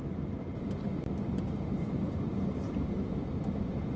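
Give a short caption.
Steady low hum of a car running.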